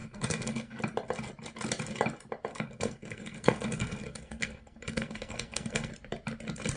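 Nail-clipper file jiggled in the wafer lock of a Rhino Lock Secure Pro key safe: rapid, irregular small metallic clicks and rattles as the lock is picked open.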